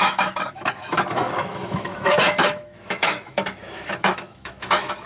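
Dishes, pans and utensils clattering as they are moved and set down on a kitchen counter: an irregular run of knocks and clinks, the loudest about two seconds in.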